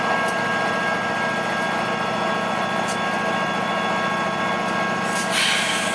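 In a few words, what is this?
diesel locomotive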